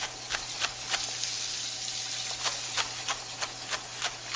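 Chef's knife chopping Swiss chard on a wooden cutting board: a run of sharp taps, about three a second, over a faint steady sizzle from a pan on the stove.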